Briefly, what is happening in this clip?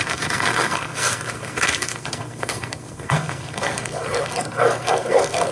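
Crinkling and rustling in irregular bursts with short quieter gaps.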